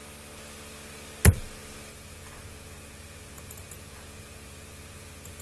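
One sharp click from the computer being operated, about one and a half seconds in, then a few faint light ticks later on, over a steady low electrical hum.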